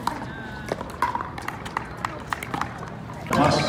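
Pickleball rally: several sharp knocks of paddles striking the plastic ball and the ball bouncing on the court, spaced irregularly less than a second apart. A brief voice is heard near the end, then the sound cuts off abruptly.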